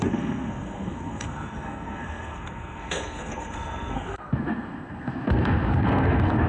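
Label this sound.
explosions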